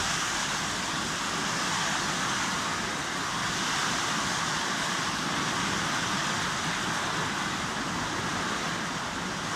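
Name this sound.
rain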